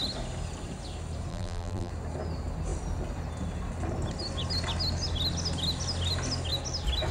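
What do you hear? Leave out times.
Birds chirping in two spells of quick high chirps over a steady low engine rumble from a tank.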